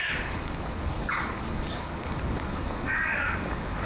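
A crow cawing outdoors, twice: a short call about a second in and a longer, harsher caw a little after three seconds.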